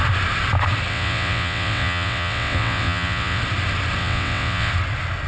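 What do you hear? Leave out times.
Wind rushing over the microphone of a camera carried by a paraglider in flight: a steady noise, broken by several short, sharp knocks.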